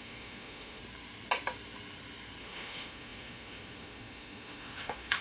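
Canned ginger ale poured into a plastic cup and fizzing with a steady hiss, heard through a phone's speaker. There is a sharp knock about one and a half seconds in and two more near the end.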